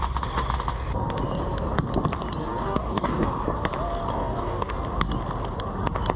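Many sharp pops and cracks of fireworks and firecrackers going off at irregular intervals, over a steady low background rumble.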